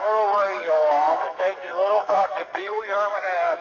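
Speech only: a man talking angrily over CB radio.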